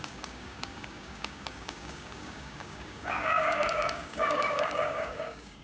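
An animal calling in the background: two pitched cries of about a second each, one right after the other, preceded by a few faint light ticks.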